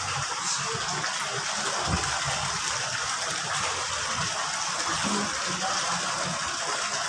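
Steady rushing of running water, an even hiss that stays constant.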